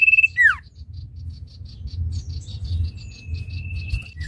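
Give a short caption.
Common iora (sirtu) singing.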